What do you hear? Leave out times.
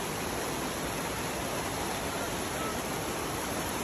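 Floodwater rushing down a street in a steady, loud wash, like a stream in spate.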